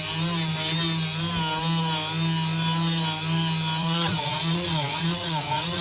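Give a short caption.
Dremel rotary tool running at high speed with a small abrasive wheel, sanding and roughing up a thin fibreglass panel. It is loud and steady: a motor whine that wavers in pitch as the wheel is pressed into the surface, over a continuous gritty hiss.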